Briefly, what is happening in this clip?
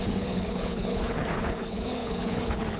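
Multirotor drone's motors and propellers humming steadily, heard from the camera it carries, the pitch wavering slightly as it flies; the level dips briefly a couple of times.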